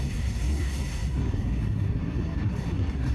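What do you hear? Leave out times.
Freight train cars rolling past: a steady rumble of steel wheels on rail.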